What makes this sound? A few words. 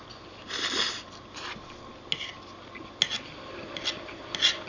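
slurping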